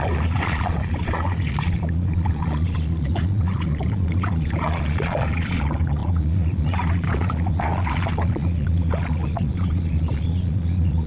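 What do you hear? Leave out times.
Shallow floodwater splashing and dripping in short, irregular bursts as a thin current net (gill net) is drawn up out of a flooded paddy field and someone wades in the water. A steady low rumble runs underneath.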